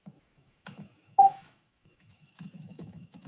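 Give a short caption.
Typing on a computer keyboard.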